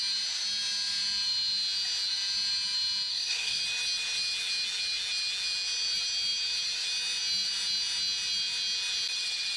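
Angle grinder's abrasive disc grinding into an 8 mm stainless steel rod: a steady high whine over a gritty hiss, its pitch shifting slightly about three and a half seconds in as the pressure on the cut changes.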